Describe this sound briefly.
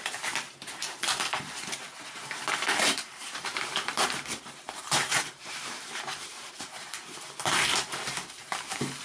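Padded paper mailer envelope crinkling and rustling as it is torn open by hand and a plastic-wrapped item is pulled out, in irregular loud crackles.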